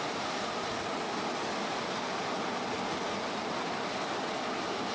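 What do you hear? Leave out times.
Torrential downpour with squall wind: a dense, steady rush of heavy rain and gusting wind.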